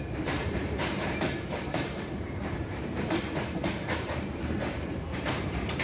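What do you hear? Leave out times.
Bangladesh Railway express train arriving at a station platform.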